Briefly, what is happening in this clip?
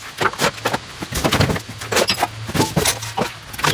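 Metal hand tools and loose parts clinking and clattering as they are picked up off a steel toolbox top and set down, with many irregular clanks and rattles.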